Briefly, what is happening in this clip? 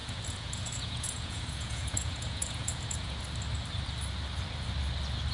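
Dogs moving about and panting, heard faintly over a low steady rumble, with scattered light clicks and ticks throughout.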